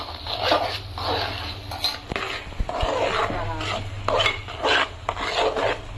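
A metal spatula scrapes and stirs a thick ragi-flour and jaggery dough in a steel pot, about two strokes a second. The mixture is being stirred continuously on a low flame until the ghee separates.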